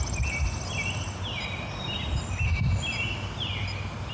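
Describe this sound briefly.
A songbird singing outdoors in several bouts of quick, repeated high falling notes, over a steady low rumble with a few louder low bumps on the microphone.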